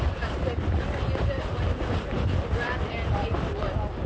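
Low, uneven rumble of wind and jostling on a phone microphone carried on horseback, with faint distant voices now and then.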